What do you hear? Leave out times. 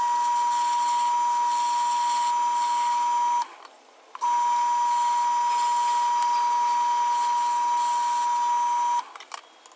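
Light clicks and knocks of hands and tools at a stopped wood lathe.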